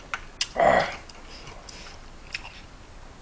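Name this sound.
ladle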